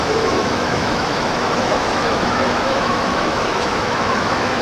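City street traffic noise: a steady wash of passing vehicles.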